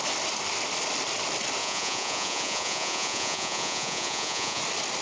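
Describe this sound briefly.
Steady, even rush of running water after winter rain, unchanging throughout.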